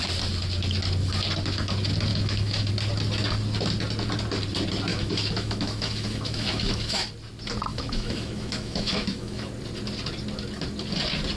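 A dog's claws and a small pig's hooves clicking and scrabbling on a hardwood floor as the two wrestle, with a steady low hum under the first half that stops about seven seconds in.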